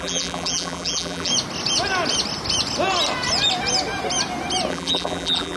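A bird calling over and over in a fast series of short, high notes, about four a second. Fainter distant shouts sound beneath it.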